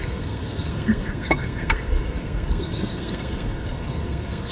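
Birds chirping: many short, high-pitched calls overlapping, with two faint knocks about one and a half to two seconds in.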